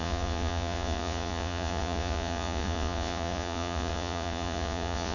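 Steady low rumble with a constant faint hum and no distinct events: background machine or room noise.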